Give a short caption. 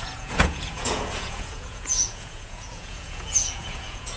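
Small birds chirping.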